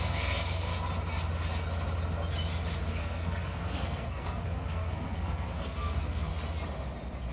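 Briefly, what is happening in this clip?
Crawler bulldozer's diesel engine running steadily under load while its steel tracks clank and squeal as it pushes dirt and stone.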